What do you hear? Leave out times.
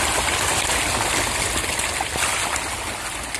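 A large shoal of tilapia feeding at the pond surface, with a steady patter of small splashes and slurps from many fish at once.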